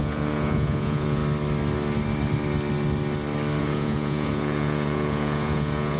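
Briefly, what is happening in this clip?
Fiberglass speedboat's engine running steadily at speed, heard from on board as a loud, even drone.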